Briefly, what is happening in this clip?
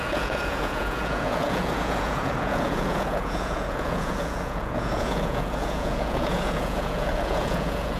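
Longboard wheels rolling steadily over asphalt with a low rumble and a constant hum, a few short clacks from bumps in the surface, under the noise of passing city traffic.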